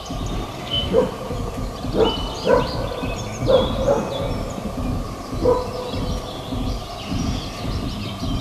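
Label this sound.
animal call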